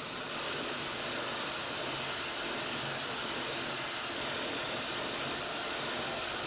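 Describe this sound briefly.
Electric drill running under load as it bores a hole in a metal workpiece, with a steady high whine.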